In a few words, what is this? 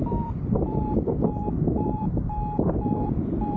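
variometer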